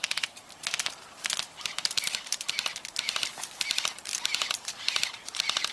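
Bursts of rapid sharp clicks, several short strings a second apart: airsoft guns firing.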